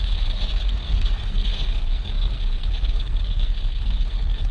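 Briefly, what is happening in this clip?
Yamaha XMAX 300 scooter being ridden on a wet road: a steady low rumble of wind and engine with a hiss from the wet tyres.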